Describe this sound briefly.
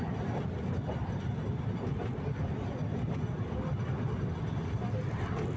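Tatra T3SU tram running along the line, a steady loud rumble of wheels on rails and running gear heard from inside the car.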